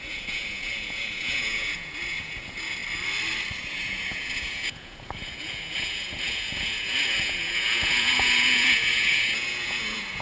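Quad bike (ATV) engine faintly revving up and down in the distance, over a steady hiss.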